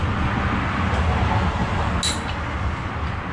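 Small metal clinks from hands fitting the 10 mm bolts of a crankcase breather box on an engine block: one sharp clink about halfway through and a lighter one near the end, over a steady low hum.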